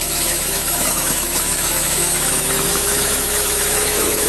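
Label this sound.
mixer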